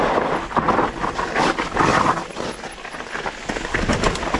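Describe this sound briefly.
Mountain bike riding a rough trail: tyres rolling over uneven ground with many knocks and rattles, and wind buffeting the action camera's microphone.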